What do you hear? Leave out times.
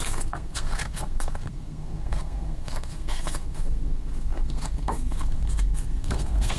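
Hands handling a plastic CD jewel case and its paper booklet.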